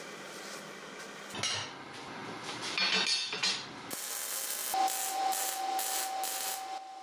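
A few sharp metal clanks of steel pieces on a steel table, then arc welding from about three and a half seconds in: a crackling hiss that comes in short pulses, with a steady whine underneath.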